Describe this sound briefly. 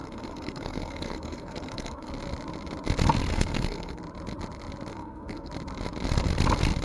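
Bicycle riding along a trail, heard from a camera on the bike.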